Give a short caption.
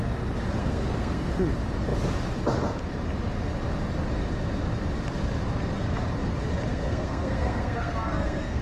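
A large engine running steadily, a continuous low rumble, with indistinct voices under it.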